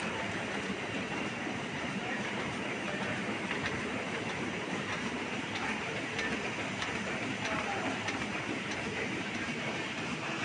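Heidelberg four-colour offset printing press running: a steady mechanical clatter with light, regularly spaced ticks.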